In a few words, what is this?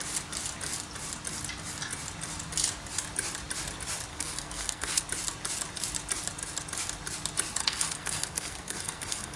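spray bottle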